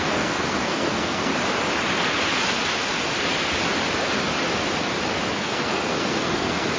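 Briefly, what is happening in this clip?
Ocean surf breaking on a sandy beach.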